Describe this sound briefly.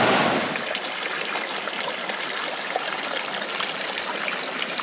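A mountain creek rushing over a small rocky cascade.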